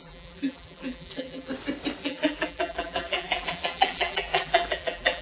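A person laughing in quick, even pulses, about four or five a second, starting about a second in and climbing in pitch as it builds.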